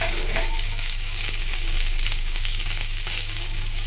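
Chicken and vegetable kebab skewers sizzling in hot oil on a flat tawa griddle, a steady crackling hiss. A metal spatula scrapes the griddle a few times in the first second as the skewers are turned.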